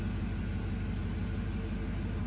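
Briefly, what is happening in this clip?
1998 Chevrolet Silverado pickup's engine idling steadily, heard from beneath the truck.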